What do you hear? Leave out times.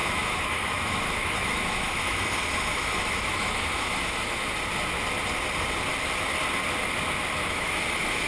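Racing kart's engine running at speed, heard on board through a helmet camera.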